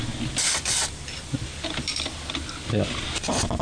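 Aerosol contact spray hissing from a can with a straw nozzle in short bursts onto an electrical connector: two brief squirts about half a second and a second in, and another near the end.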